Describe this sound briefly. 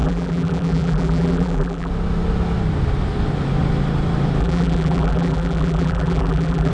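Yamaha MT-07's parallel-twin engine under hard acceleration.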